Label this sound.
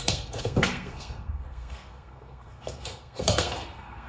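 dog paws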